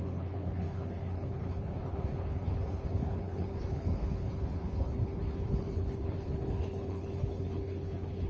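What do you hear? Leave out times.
A steady low mechanical hum, like an engine running at idle, over constant outdoor background noise.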